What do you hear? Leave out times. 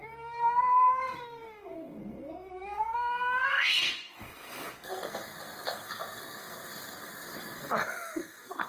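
A domestic cat's long, drawn-out yowl in two swells.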